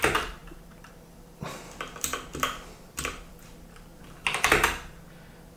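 Typing on a computer keyboard: scattered keystrokes in short, irregular runs, with a denser run of keys about three-quarters of the way through.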